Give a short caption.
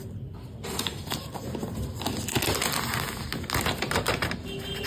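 Crinkling and rustling of the protective wrap as it is handled and peeled off a new MacBook Pro's lid.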